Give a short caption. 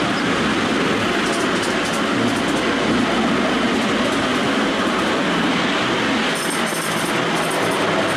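Ride-on miniature railway train, a miniature BR class 31 locomotive with passenger cars, running along the track as heard from a passenger car: a steady rumble of wheels on rail.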